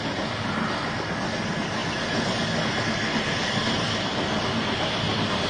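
YD-class metre-gauge steam locomotive approaching with a train: a steady rumble of engine and wheels. A brief high chord of tones sounds just after the start.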